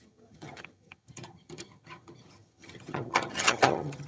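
Clicks and metal clunks of an old Volkswagen Passat's hood being unlatched and lifted open, louder near the end.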